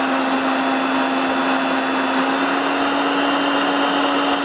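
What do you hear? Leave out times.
Cadence Orbit Colors 504 orbital stand mixer running, its motor beating ice cream mix.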